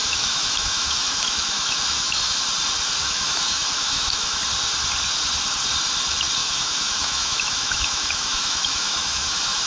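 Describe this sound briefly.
Waterfall pouring steadily into a stream, a constant rushing of water, with scattered small splashes and drips of water hitting.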